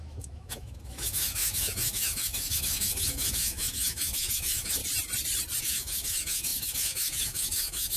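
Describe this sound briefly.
Steel cleaver blade being sharpened on a wet whetstone: rapid back-and-forth strokes of steel scraping on stone.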